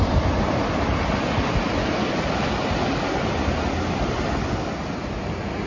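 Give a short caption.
Shallow river rushing over rocks, a steady hiss of running water.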